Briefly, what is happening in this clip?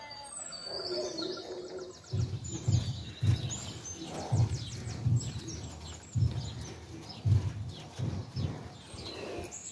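Small birds chirping and twittering in the background.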